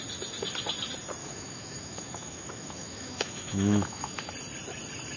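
Steady, high-pitched chorus of insects such as crickets, unbroken throughout. A brief voice sound comes about four seconds in, along with a couple of light clicks.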